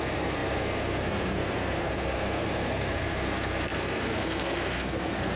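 Cessna 172's single piston engine and propeller running steadily during landing, heard from inside the cabin as an even, loud noise over a low hum.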